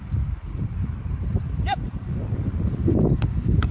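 Wind rumbling on the microphone outdoors, with a short bird call about halfway through. Near the end come two sharp thuds less than half a second apart: a football struck, then caught by a diving goalkeeper's gloves.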